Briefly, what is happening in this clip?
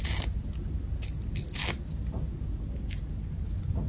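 Tangerine peel and white pith being torn off by hand.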